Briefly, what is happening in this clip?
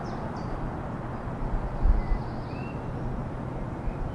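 Street ambience: a vehicle passes.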